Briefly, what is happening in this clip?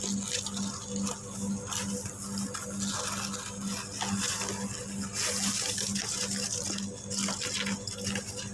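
Rustling and scratching of shredded paper and wood-shaving bedding in a cardboard box as a hand digs through it to lift out parakeet chicks.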